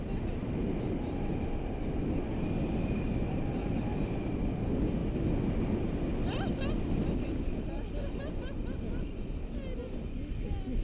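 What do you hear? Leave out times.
Wind rushing and buffeting over an action camera's microphone in flight under a tandem paraglider, a steady low rumble with brief gusts.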